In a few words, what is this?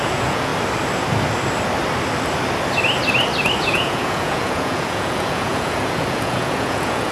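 bird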